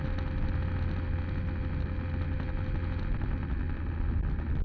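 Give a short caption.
Steady rumble of wind and road noise from a moving vehicle, picked up by a camera mounted on it. A faint whine rises in pitch now and then, several times over the stretch.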